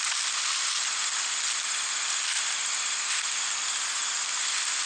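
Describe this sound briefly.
Steady high-pitched chorus of night insects.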